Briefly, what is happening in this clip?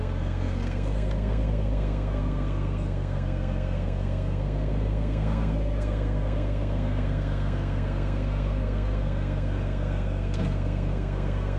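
Compact tractor engine running steadily while the front loader's pallet forks dig into a packed pile of old hay.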